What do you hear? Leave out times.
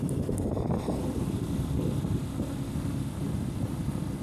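Motorcycle engine running at riding speed, with wind buffeting the microphone.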